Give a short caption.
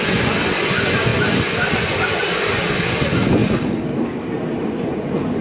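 Beyer Peacock steam locomotive moving slowly through a rail yard, its steam hissing, with a few sharp knocks and clanks.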